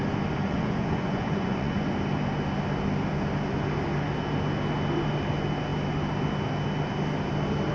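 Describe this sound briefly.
W7-series Shinkansen pulling out with its traction motors whining, the whine rising slowly in pitch as it gathers speed.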